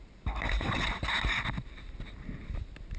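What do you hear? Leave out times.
A cable-ride seat setting off along its overhead steel cable: a faint low rumble.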